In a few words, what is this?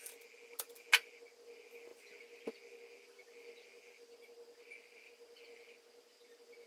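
makeup items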